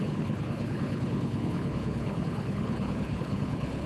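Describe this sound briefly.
Petrol-engined tamping rammer (jumping-jack compactor) running and pounding in a rapid, steady rhythm as it compacts the soil fill of a house floor.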